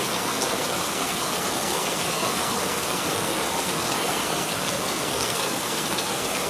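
Steady rain, an even hiss of falling drops with faint scattered ticks.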